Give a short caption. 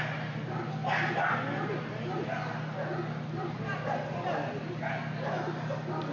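Dog barking in sharp yips.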